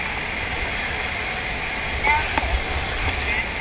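River current running over shallow rapids, a steady rush and gurgle of water around the boat, with a faint voice heard briefly about two seconds in.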